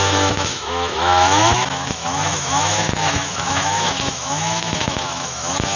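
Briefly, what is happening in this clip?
Mitsubishi TU33 brush cutter's 33 cc two-stroke engine running under load while cutting grass, its pitch swinging up and down again and again as the throttle is worked and the head bites into the weeds.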